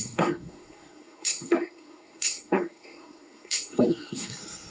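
Large tailor's shears snipping through blouse fabric, with about four crisp snips roughly a second apart as the blades close.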